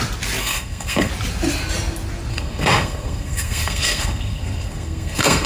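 A baby monkey biting into a crisp red java apple: four sharp crunches spread over several seconds, the last the loudest.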